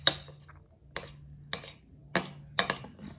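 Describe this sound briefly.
A utensil stirring instant slime mix in a container, clicking against its side in about ten sharp, irregular taps.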